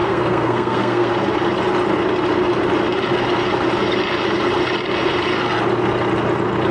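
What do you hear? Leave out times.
A few light clicks and knocks from handling the drill press chuck.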